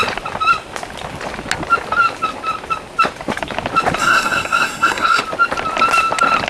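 Mountain bikes rattling and clicking over a dirt trail, with a sharp knock about one and a half seconds in, under a high squeak repeated several times a second.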